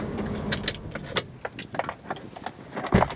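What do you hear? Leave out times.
A run of short, sharp clicks and light rattles inside a car.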